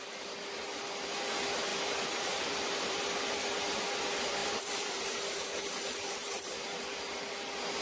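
Table saw running with a steady whine while its blade cuts a thin cedar strip at a 30-degree bevel; the sound cuts off suddenly near the end.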